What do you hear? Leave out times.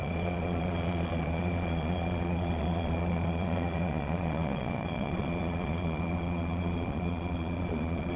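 Diesel shunting locomotive, the MÁV M44 'Bobó' type, running as it rolls slowly away along the yard tracks.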